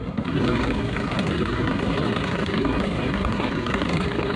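Food processor motor running steadily, its blade grinding half-frozen pork into a smooth sausage paste. It starts about half a second in.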